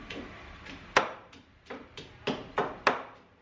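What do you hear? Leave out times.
Stone pestle pounding peeled shrimp and shallots in a stone mortar to a paste.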